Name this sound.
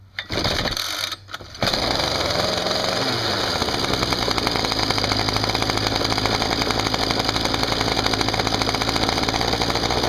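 trimmer engine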